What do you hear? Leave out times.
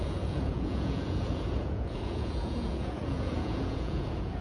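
Orange flag express river boat under way: a steady engine drone with the wake churning and wind buffeting the microphone.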